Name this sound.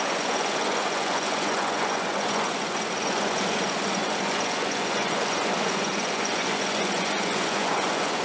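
boat motor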